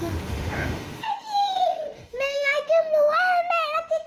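About a second of rustling noise, then a child's voice making a long, drawn-out wordless sound held at a steady pitch.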